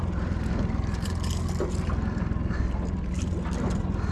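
Steady low rumble aboard a small aluminium fishing boat, with a few faint light clicks.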